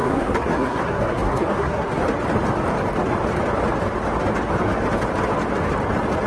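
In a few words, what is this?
rain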